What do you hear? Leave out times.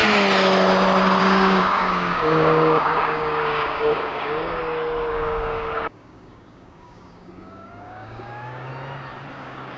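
Supercharged 1.6-litre four-cylinder of a MINI Cooper JCW GP (R53).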